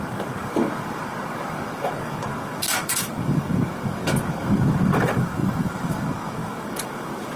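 A handful of sharp metal clicks and knocks from tools and fixture parts being handled during a fluorescent ballast repair, the loudest a quick double knock about three seconds in, over a low background rumble.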